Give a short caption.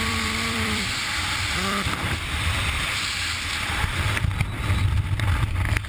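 Wind rushing loudly over the camera microphone in skydiving freefall.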